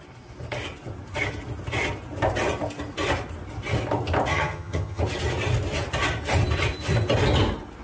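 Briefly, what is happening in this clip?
Hand tool knocking, clinking and scraping against the drain fittings under a bathroom sink while a nut is loosened, inside a wooden vanity cabinet.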